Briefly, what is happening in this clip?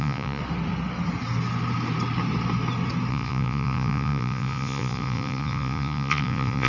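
Sany SY55C mini excavator's diesel engine running steadily as the machine tracks across rough ground, with a few sharp metallic clanks now and then.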